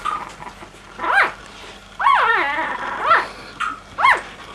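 Newborn American Staffordshire Terrier puppy squeaking: short high-pitched cries that rise and fall in pitch, one about one and a half seconds in, a quick run of three or four around the middle, then two more near the end.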